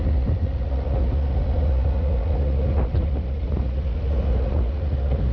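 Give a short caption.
Motorcycle engine running steadily while riding through town, a continuous low drone mixed with wind noise.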